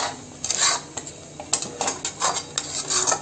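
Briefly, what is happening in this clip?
Slotted metal spatula scraping and clinking against a metal wok while stirring a thick mixture of reduced milk, grated coconut and sugar, in irregular strokes with sharper clinks.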